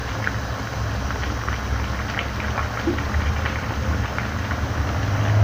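Eggplant stew in tomato sauce simmering in a pan, bubbling with small scattered pops and crackles over a steady low rumble.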